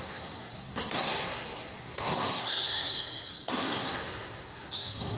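Badminton rackets striking a shuttlecock in a doubles rally, a sharp hit every second or so, each ringing briefly in the hall. Short squeaks of court shoes on the floor come between the hits, about halfway through and again near the end.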